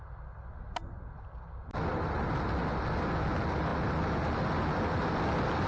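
Low rumble, then about two seconds in a sudden jump to a loud, dense roar: a John Deere combine harvester cutting corn right beside the microphone, its corn head and engine running.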